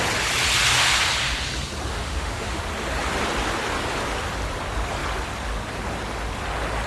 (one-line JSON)
{"title": "sounds of the seaside / pebble beach / waves lapping", "date": "2010-07-31 14:08:00", "description": "Walking down on a pebble beach to waters edge. Sound of the waves lapping.", "latitude": "50.62", "longitude": "-2.45", "altitude": "5", "timezone": "Europe/London"}